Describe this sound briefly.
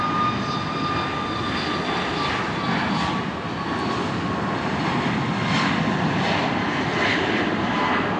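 Boeing 737 MAX 8's CFM LEAP-1B jet engines spooling up to takeoff power.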